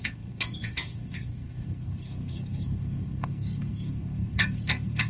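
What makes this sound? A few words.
toy tractor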